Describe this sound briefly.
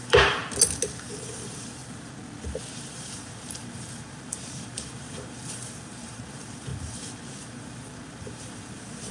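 Kitchen handling noises.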